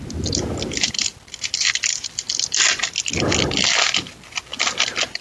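Foil wrapper of a Bowman baseball-card pack crinkling and tearing as hands pull it open, faint crackles in short irregular bursts.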